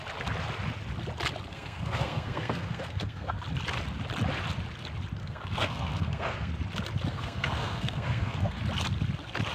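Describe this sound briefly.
Wind buffeting the microphone and water sloshing against the hull of a small wooden outrigger boat, a steady low rumble with frequent short knocks throughout.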